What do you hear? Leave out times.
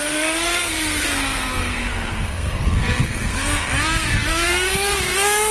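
Small two-stroke nitro engine (3cc, .18) of a 1:10 Thwarter RC monster truck.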